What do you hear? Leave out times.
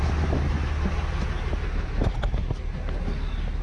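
Dodge Ram pickup idling steadily while its driver's door is opened and shut.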